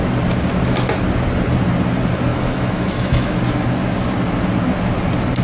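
A few light clicks and taps of hard plastic nail tools and a nail tip being handled on a desk, over a steady low hum.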